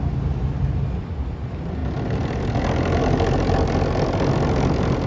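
Motor yacht's engines giving a low, steady rumble as it cruises slowly past. A louder rush of noise swells about one and a half seconds in and fades near the end.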